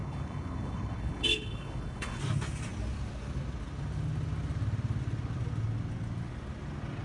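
SUV engine running steadily close by as the car pulls away, with one short horn toot about one and a half seconds in.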